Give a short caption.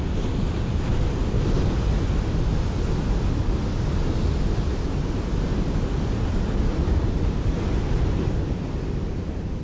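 Ocean surf: waves washing onto a beach in long swells and ebbs.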